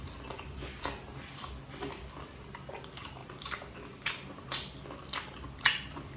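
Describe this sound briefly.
Close-up chewing and biting of sauce-coated dynamite shrimp, with frequent short wet mouth clicks and smacks over a low steady hum.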